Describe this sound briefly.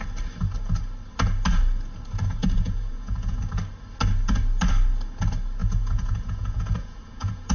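Computer keyboard typing: irregular spurts of key clicks with short pauses between them, over a steady low hum.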